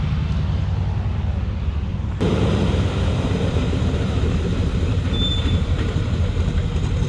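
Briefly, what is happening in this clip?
Antonov An-2 biplane's nine-cylinder radial piston engine running steadily close by, with a few abrupt jumps in level.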